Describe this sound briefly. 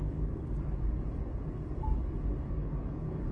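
Car driving along a city road: a steady low rumble of engine and tyre noise.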